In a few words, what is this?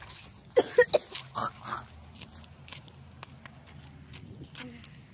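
recycling bin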